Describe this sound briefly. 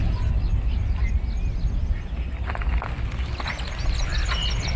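Small birds chirping in the background.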